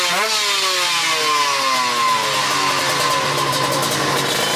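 Drag-race motorcycle engine blipped once sharply on the throttle just after the start, then an engine note falling steadily in pitch for about four seconds.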